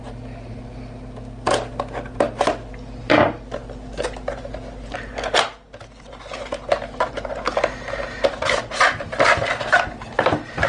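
Hands opening and handling the hard plastic packaging of a spare camera battery: scattered clicks and knocks, a few at first and many more in the second half.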